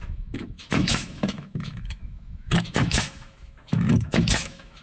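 Pneumatic coil nailer firing nails into wood framing: sharp cracks, mostly in close pairs, about three times.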